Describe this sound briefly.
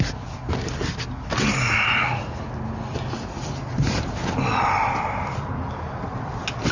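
A few sharp knocks and thumps with rustling between them.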